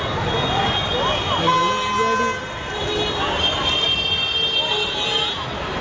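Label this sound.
car horn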